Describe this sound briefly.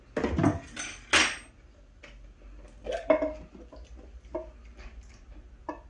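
Kitchen handling sounds: bottles, caps and a metal pot knocking and clinking as seasonings and sesame oil are poured over rice cakes.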